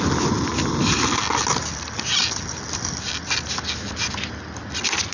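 Skateboard wheels rolling on rough asphalt, a rumble that fades about one and a half seconds in. Near the end comes a sharp clack as the board's tail is snapped down for an ollie.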